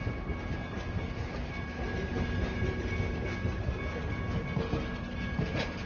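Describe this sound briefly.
Passenger cars of an excursion train rolling past over a steady low rumble.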